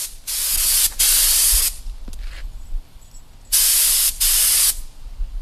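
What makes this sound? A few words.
spray gun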